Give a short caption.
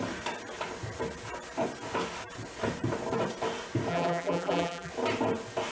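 A wooden dowel being worked into a drilled hole in a cedar slab: irregular hollow wooden knocks and clunks, with rubbing in between, as it is pushed and twisted in.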